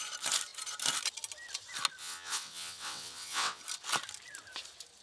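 Snakehead fish being cut and scraped against the curved iron blade of a boti: irregular sharp scraping and tearing strokes.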